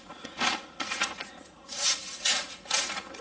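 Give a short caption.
A sheet of paper rustling and tearing in a quick series of rasping strokes as a convex-ground Condor knife blade is drawn through it. The edge snags and tears the paper rather than slicing it cleanly.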